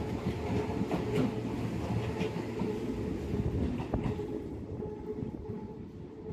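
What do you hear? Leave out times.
Keisei 3100 series electric train pulling out along the platform: the traction motors whine, one tone rising in pitch as the train gathers speed, over a low rumble and wheels clacking on rail joints.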